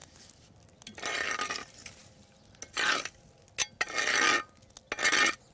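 A long-handled metal ember rake (gelberi) scraping embers and ash off a fire-heated flat stone to clear it for baking bread, in four scraping strokes.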